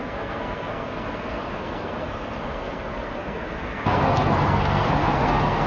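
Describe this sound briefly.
Steady outdoor rumble with wind on the microphone.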